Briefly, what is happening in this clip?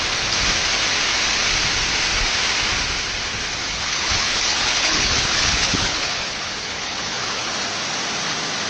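Waterfall: falling water rushing steadily.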